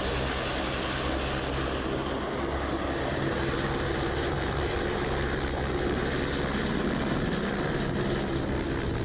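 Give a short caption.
Helicopter in flight, heard from inside the cabin.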